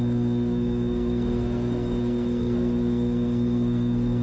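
Steady drone of the Piper Aerostar 700's twin piston engines and propellers heard inside the cockpit in flight, a deep even hum with a faint high steady tone above it.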